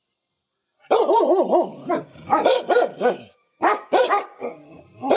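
A dog barking loudly: a quick run of barks starting about half a second in, then single barks roughly every half second.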